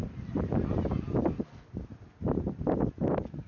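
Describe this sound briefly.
Several people talking in a language the transcript did not catch, in uneven bursts of speech.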